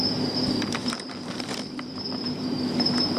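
Plastic bag liners and crumpled newspaper packing crinkling in a shipping box, with a cluster of crackles about a half to one and a half seconds in. Under it runs a steady high-pitched trill and a low hum.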